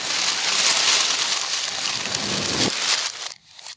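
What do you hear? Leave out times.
Paper bags rustling and crinkling as chili peppers are shaken out of them onto a sofa.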